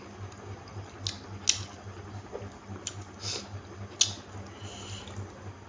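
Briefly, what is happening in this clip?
Close-up eating sounds: a man chewing rice and side dishes eaten by hand.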